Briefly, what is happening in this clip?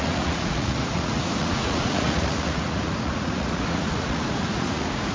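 Ocean surf breaking and washing up a sandy beach: a steady, even rush of water.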